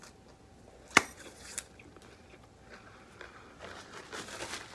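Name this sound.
paper napkin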